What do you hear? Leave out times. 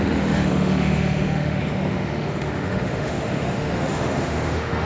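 Road traffic on a busy street.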